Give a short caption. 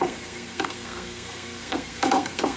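Plastic spoon tapping and clicking against a small plastic cup as a baby scoops food.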